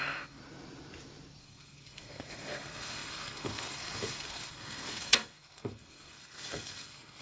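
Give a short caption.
Hanging clothes and plastic garment covers rustling as a hand pushes through them in a wardrobe, with a few sharp knocks.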